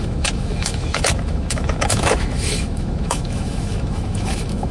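Scattered sharp crackles and clicks of a plastic water bottle being handled and drunk from, then aluminium foil rustling as food is picked at, the loudest crack a little over two and a half seconds in. A steady low rumble runs underneath.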